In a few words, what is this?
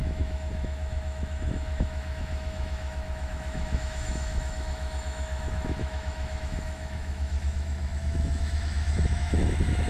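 diesel locomotive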